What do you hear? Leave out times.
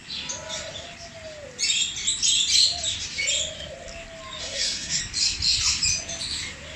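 Many small cage birds in an aviary chirping and twittering in quick clusters throughout.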